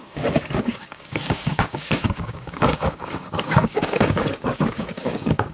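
Plastic DVD box-set case and its disc trays being handled: a scatter of irregular light clicks and rustles.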